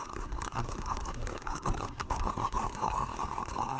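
Conventional round casting reel being cranked steadily to bring in a hooked fish, its gears whirring with a fast run of fine clicks.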